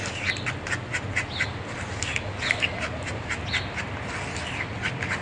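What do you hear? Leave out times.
A small brush stirring and scraping a thick sauce in a wooden bowl.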